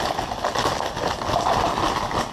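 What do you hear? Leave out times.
Clear plastic bag crinkling as it is handled, with the white plastic drain-pipe pieces inside clicking and knocking against one another.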